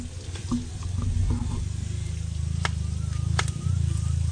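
A metal ladle stirring and tapping against a wok of frying bananas, with a few sharp clicks, over a steady low hum.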